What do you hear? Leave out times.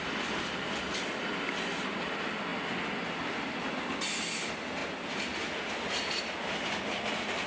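Long freight train passing close by behind a Class 66 diesel locomotive, its covered steel-coil wagons and tank-container flats rolling past with a steady rumble and clickety-clack of wheels over rail joints.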